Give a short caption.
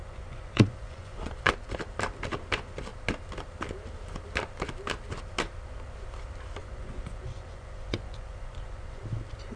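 Tarot cards being shuffled and dealt face down onto a cloth: irregular sharp clicks and snaps of the cards all through, over a steady low hum.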